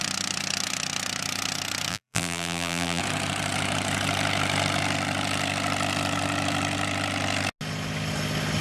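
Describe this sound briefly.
Small lawn and garden tractor engines running steadily under load while pulling a weighted sled, in several short stretches that cut abruptly from one tractor to the next.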